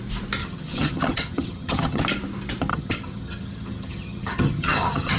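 Irregular light clicks and knocks of a pot and kitchen utensils being handled on a gas stove, a few a second, with a couple of louder knocks near the end.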